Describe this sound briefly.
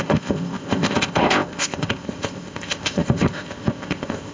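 Workbench assembly sounds as wooden frame pieces are handled and clamped: scattered knocks and clicks over a steady low hum.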